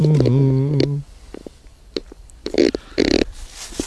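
A man humming a low, steady note for about a second, then two crunching footsteps in dry fallen leaves a little under three seconds in.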